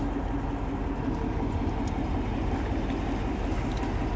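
A car engine idling steadily, a low even hum, with a few faint ticks over it.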